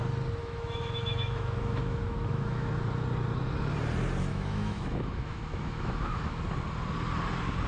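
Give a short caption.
KTM Duke single-cylinder motorcycle engine running at riding speed.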